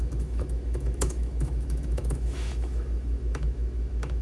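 Keys tapped on a computer keyboard in scattered clicks, about two a second, over a steady low hum.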